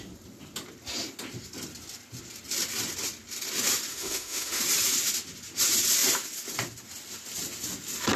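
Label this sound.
cookware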